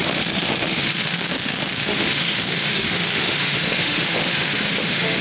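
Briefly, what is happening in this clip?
Motor of a wooden river boat running steadily under way, with water rushing past the hull.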